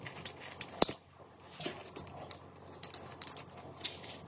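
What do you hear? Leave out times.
Irregular small clicks, taps and rustles of things being handled, coming in quick scattered clusters with short pauses between them.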